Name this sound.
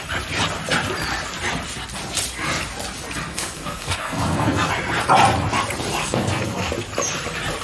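dog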